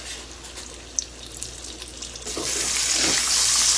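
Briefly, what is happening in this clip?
Oil heating in a frying pan crackles faintly, with a few scattered clicks.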